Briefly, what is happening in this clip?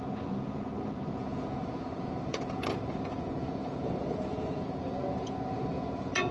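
Metal tools clinking against a truck's clutch assembly.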